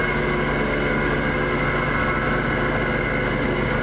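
Steady hum of a ship's deck machinery: a low drone with several steady tones, unchanging in level.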